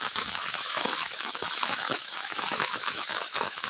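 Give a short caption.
Footsteps swishing and crackling through dense weeds and leafy ground cover: a continuous, irregular rustle of leaves and stems.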